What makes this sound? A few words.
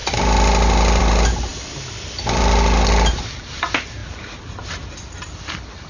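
airbrush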